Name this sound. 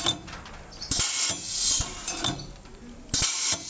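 can opener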